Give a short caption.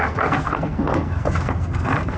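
A printed paper instrument-panel template being slid and pressed into place by hand, rustling and scraping against the fiberglass in a quick run of irregular strokes.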